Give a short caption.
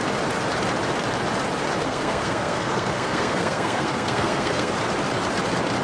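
Steady rain falling.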